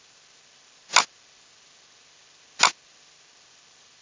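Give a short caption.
Computer mouse clicks.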